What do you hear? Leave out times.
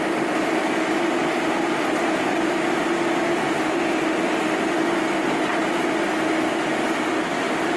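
Steady mechanical hum of kitchen equipment with a constant low drone, and a few light knocks and clatters of utensils being handled on the work surface.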